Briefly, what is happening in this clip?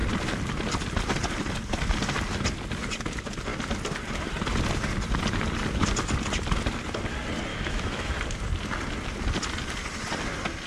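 Merida e160 electric mountain bike riding fast down a rough dirt singletrack: tyres running over dirt, rocks and leaf litter, with constant rattles and knocks from the bike over the bumps.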